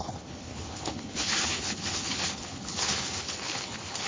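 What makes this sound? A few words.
plastic bag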